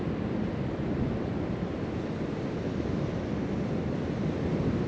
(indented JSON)
{
  "title": "Swallow Cave, Lüdao Township - sound of the waves",
  "date": "2014-10-31 08:09:00",
  "description": "Environmental sounds, sound of the waves\nZoom H2n MS +XY",
  "latitude": "22.68",
  "longitude": "121.51",
  "altitude": "19",
  "timezone": "Asia/Taipei"
}